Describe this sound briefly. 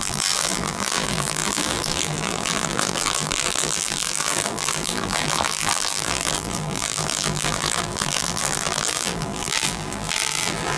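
Hands handling a plastic model airplane and its packaging: a continuous run of small clicks, taps and crinkling rustles.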